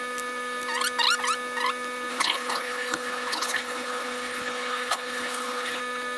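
Screwdriver turning screws on a motorcycle carburetor body, with a few sharp metallic clicks, the loudest about four and a half seconds in. A string of short high squeaks comes in the first half, over a steady electrical hum.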